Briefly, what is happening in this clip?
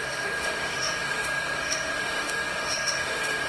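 Electric RC trucks' 650-size brushed motors and drivetrains straining against each other in a stalled tug-of-war, giving a steady high whine.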